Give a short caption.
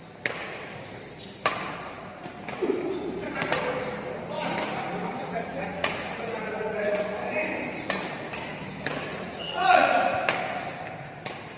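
Badminton rackets hitting a shuttlecock back and forth in a fast drive rally.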